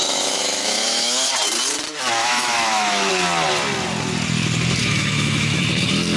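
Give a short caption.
Small dirt bike engine revving as it rides by, its pitch rising and falling with each pass.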